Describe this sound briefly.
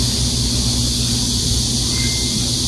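Steady high-pitched drone of insects, likely cicadas or crickets in the surrounding trees.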